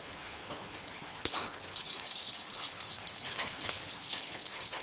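Hot oil sizzling and crackling in a steel kadhai with cumin seeds, curry leaves and bay leaves during a tempering (phodni). The hiss grows louder about one and a half seconds in and cuts off sharply near the end.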